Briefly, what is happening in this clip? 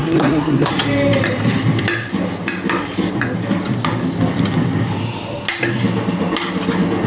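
A spoon scraping and tapping against a bowl as buttery biscuit crumbs are scooped into a cake tin, giving irregular sharp clicks and knocks.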